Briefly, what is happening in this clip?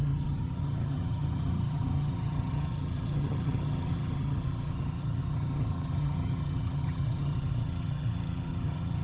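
Mercury F 3.5 single-cylinder four-stroke outboard motor running steadily, pushing an inflatable boat along.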